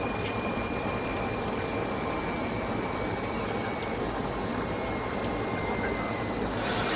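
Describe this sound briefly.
Steady jet airliner flight-deck noise on approach: airflow and engines running, with a faint high whine that slowly drifts down in pitch.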